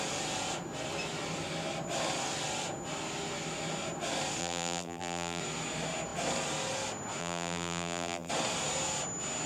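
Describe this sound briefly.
NC-610A flatbed textile inkjet printer's print carriage sweeping back and forth over a T-shirt.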